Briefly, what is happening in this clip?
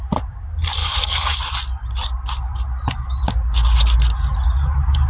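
Courgette slice scraped and rubbed around a plastic plate to coat it in salt and pepper.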